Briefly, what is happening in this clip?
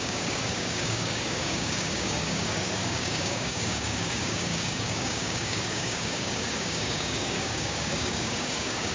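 Heavy monsoon rain pouring down on a waterlogged street, a steady rushing hiss.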